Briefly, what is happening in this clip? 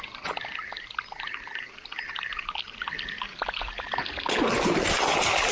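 A small muskellunge hooked right beside a kayak, thrashing and splashing at the surface.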